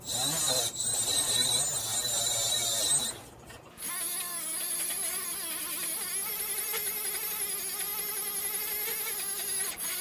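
Die grinder running at high speed, polishing the weld on a stainless steel sanitary tube. It stops briefly about three seconds in, then runs on as a steady high whine, its pitch sagging for a moment near the end as it is pressed into the work.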